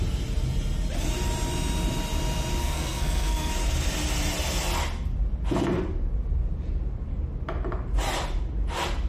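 Cordless drill driving a screw into a wooden panel: the motor runs steadily for about four seconds, then gives a few short bursts near the end.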